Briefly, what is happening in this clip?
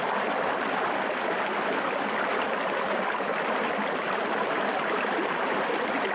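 Small shallow stream running over rocks and stones, a steady rushing and rippling of water close by.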